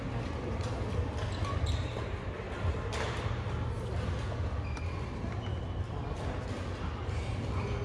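Badminton doubles rally: sharp racket strikes on the shuttlecock and players' footfalls on the court, the strongest hit about three seconds in. A steady low hum of the hall runs underneath.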